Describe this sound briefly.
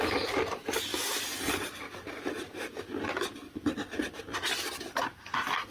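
Cardboard-backed Hot Wheels blister cards and a cardboard shipping box being handled: paper and plastic scraping and rubbing as one card is put away and the next is pulled out of the box. There are scattered clicks.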